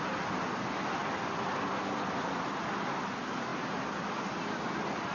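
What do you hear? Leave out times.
Steady outdoor city ambience.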